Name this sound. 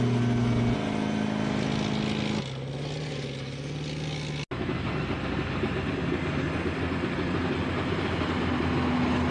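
armoured vehicle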